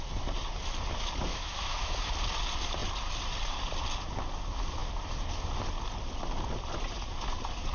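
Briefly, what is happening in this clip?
Car driving in the rain: a steady low rumble of engine and tyres on the wet road, under an even hiss of rain and spray.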